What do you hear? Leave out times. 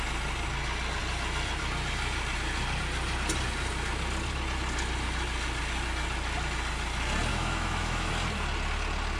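Case 580 Super L backhoe's diesel engine running steadily with a low rumble, heard from the operator's seat.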